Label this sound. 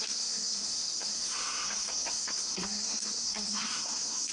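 chicken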